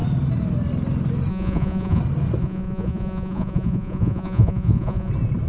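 Golf cart being driven along a dirt road: a steady, rough low rumble of the moving cart and air rushing past.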